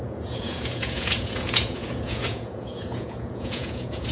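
Soft rustling and faint small clicks of frozen spinach being pushed by hand off a plate into a plastic blender jar, over a low steady hum.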